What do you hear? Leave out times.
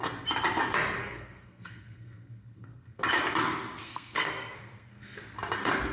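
Chrome escutcheon cover of a shower gate valve being twisted off by hand, metal scraping and clinking against the valve in about four short bursts with brief pauses between.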